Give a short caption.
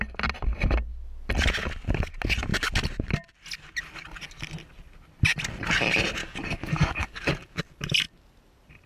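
Handling noise on an action camera: hands and clothing rubbing, scraping and knocking on the camera housing and mount as it is gripped and moved.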